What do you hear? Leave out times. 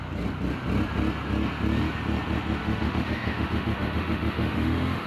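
Honda GX340 11 hp single-cylinder engine running unmounted after its carburettor has been cleaned.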